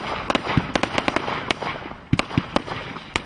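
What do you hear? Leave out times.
King of Colour multi-shot firework cake firing continuously.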